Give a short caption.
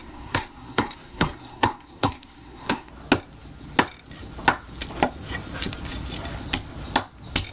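A cleaver scraping the scales off a whole red fish on a wooden chopping block.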